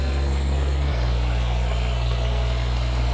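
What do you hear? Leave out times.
Diesel tractor engines running hard at steady high revs with a deep, continuous drone, pulling against each other under load.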